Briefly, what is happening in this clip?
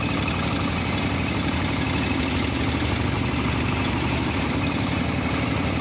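Small engine of a mud-suction pump running steadily at a constant speed.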